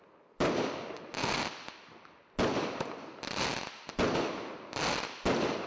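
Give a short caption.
A 49-shot, 1-inch-calibre consumer firework cake firing its shots in quick succession.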